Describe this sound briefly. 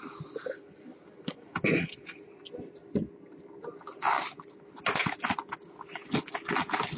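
A cardboard trading-card box being handled and opened by hand: a run of sharp clicks and taps.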